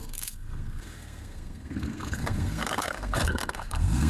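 Car engine running, its pitch rising near the end as the car moves. Over it come scattered sharp cracks and crackles, clustered about two to three and a half seconds in, as the tyre rolls over crushed plastic and grit on the asphalt.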